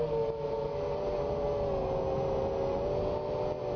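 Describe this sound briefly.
FPV quadcopter's motors and propellers whining as picked up by the onboard camera's microphone.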